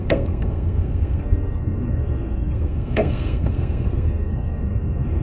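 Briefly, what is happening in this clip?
Hand-held, trigger-operated spot welder firing on the steel flange of a vibrating-wire strain gauge.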